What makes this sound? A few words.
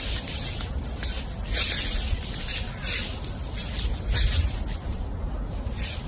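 leaves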